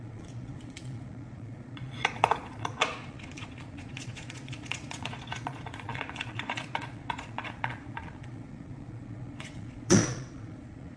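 Small sharp clicks and ticks of a precision screwdriver driving the bottom screws of a keyboard case, in a busy run over several seconds. Then a single loud, ringing clink about nine and a half seconds in.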